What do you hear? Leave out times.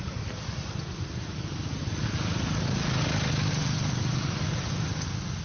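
Outdoor background noise.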